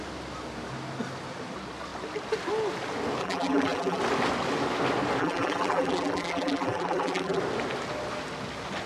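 Swimming-pool water splashing and lapping close to the microphone as people swim, swelling louder from about three and a half to seven and a half seconds in.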